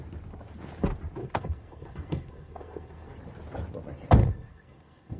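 Car door sounds of a Mercedes-Benz sedan: a few latch clicks and knocks, then one heavy door thump about three-quarters of the way through, over a low vehicle hum that fades soon after.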